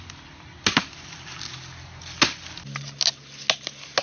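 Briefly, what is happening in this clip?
Machetes chopping into and cracking open mature coconuts: a long run of sharp, irregular chops, some coming in quick clusters.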